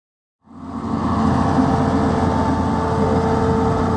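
A farm machine's engine running steadily with a constant hum, fading in quickly under a second in.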